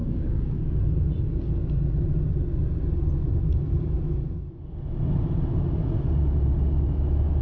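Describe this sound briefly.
Steady low rumble of road and engine noise inside a moving car's cabin.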